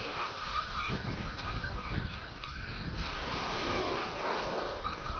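Spinning reel being cranked steadily, a rhythmic whir as the line is wound in with a fish on. Wind buffets the microphone, and a wave washes up the sand with a hiss a little past the middle.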